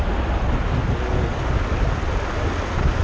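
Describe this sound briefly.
Steady rush of flowing river water.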